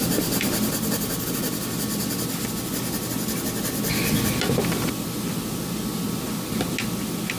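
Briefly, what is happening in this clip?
Colored pencil scratching faintly across drawing paper as it shades, with a few sharp ticks along the way.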